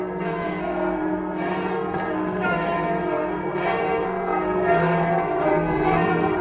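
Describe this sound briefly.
Church bells of Saint-Gervais ringing together in a continuous peal, several bells of different pitch striking in overlapping strokes.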